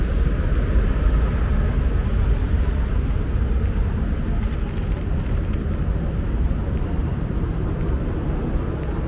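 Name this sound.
traffic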